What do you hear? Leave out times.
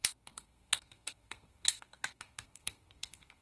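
Hard plastic armor parts of a 1/60 Perfect Grade Gundam Exia model kit clicking as they are pressed and snapped onto the leg frame by hand.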